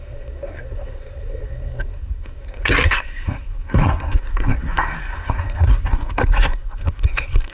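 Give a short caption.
Muffled underwater sound through a GoPro's waterproof housing: a low rumble with a faint steady hum and scattered sharp clicks and knocks.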